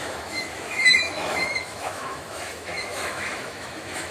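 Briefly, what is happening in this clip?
Loaded grain hopper wagons of a long freight train rolling past on the rails: a steady rolling rumble with some wheel clatter.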